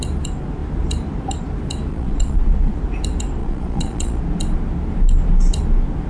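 Computer mouse clicking faintly and irregularly, about fifteen short sharp clicks, over a faint low hum.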